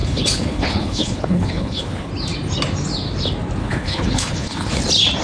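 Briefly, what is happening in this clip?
Sirohi goats bleating.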